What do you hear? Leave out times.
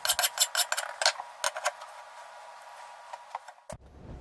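A hand file rasping across steel hex stock clamped in a vise, stroke after stroke in quick runs, as the corners are filed down toward a round tenon.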